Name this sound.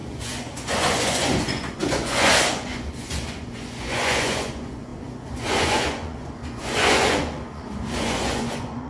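trowel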